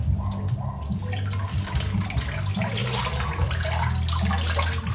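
Water sloshing and running off a helmet as it is lifted out of a hydrographic (water transfer printing) dipping tank, over a steady low hum.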